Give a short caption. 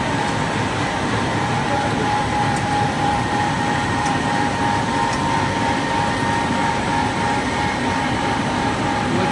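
Rubber hose production line running.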